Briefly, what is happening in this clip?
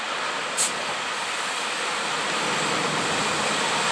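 EP1M electric locomotive hauling a passenger train past at close range.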